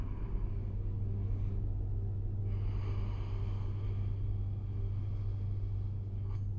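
A low, steady rumbling drone, with faint high tones joining about two and a half seconds in.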